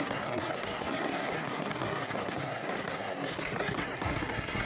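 Aerial fireworks display: a dense, unbroken crackle of many rapid pops and bangs as shells burst overhead.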